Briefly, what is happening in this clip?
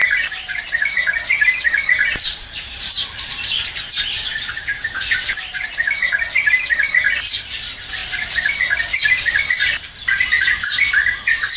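A flock of small songbirds chirping and calling together.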